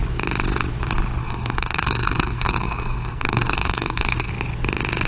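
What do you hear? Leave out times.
Kurilian Bobtail cat purring.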